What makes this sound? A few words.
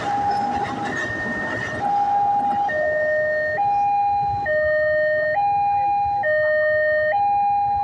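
crossing alarm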